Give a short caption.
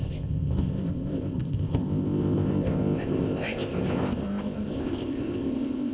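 Rally car engine heard from inside the cabin, driven hard along the stage: the revs climb, drop sharply at each gear change and climb again.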